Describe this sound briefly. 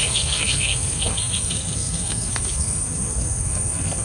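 Steady high-pitched insect trilling, such as crickets, over a faint low rumble.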